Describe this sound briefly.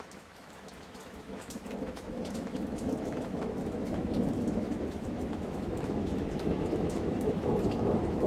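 Steady rain hissing and pattering throughout, with a long roll of thunder.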